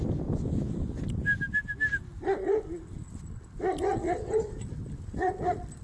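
Playing dogs giving short whining yelps in three quick bouts, about two, three and a half and five seconds in.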